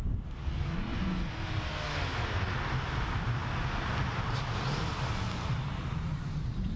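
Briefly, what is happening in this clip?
2019 Mazda 3's 2.5-litre four-cylinder engine through a Magnaflow axle-back exhaust, accelerating toward and past the microphone with a deep exhaust note. The engine pitch climbs early on.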